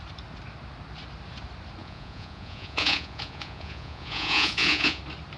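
A leaf rake being handled on a concrete patio: one sharp knock about two and a half seconds in, then a short scraping, rustling burst a second or so later as the rake head goes across the concrete.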